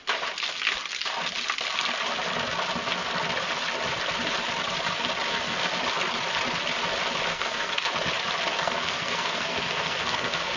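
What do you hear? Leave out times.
Small waterfall splashing and rushing.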